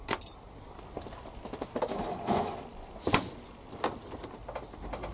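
Side cutters snipping a plastic part off a model-kit sprue: several sharp clicks, the loudest about three seconds in, with the plastic frame rustling between them.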